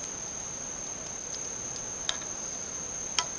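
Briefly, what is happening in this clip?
A steady, high-pitched insect trill, with a few sharp clinks of a metal spoon knocked against a stone bench top.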